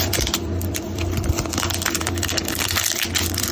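Foil wrapper of a baseball card pack crinkling and tearing as fingers peel it open: a run of small crackles that comes faster toward the end.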